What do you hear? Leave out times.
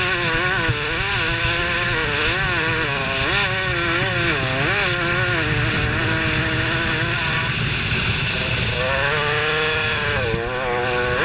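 125cc-class motocross bike engine running at high revs, heard from the rider's helmet camera with wind rumbling on the microphone.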